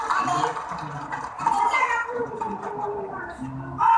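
Indistinct raised voices calling out, without clear words, with pitch rising and falling.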